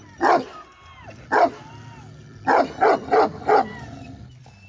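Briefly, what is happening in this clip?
Kangal-type livestock guardian dog barking.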